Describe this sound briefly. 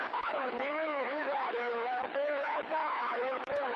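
Another station coming in over a CB radio's speaker: thin, band-limited voice audio full of warbling, sliding pitch.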